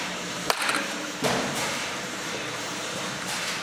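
Steady room noise with one sharp knock a little under a second in.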